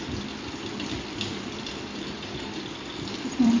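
Steady sizzling hiss of hot oil frying in a kadai.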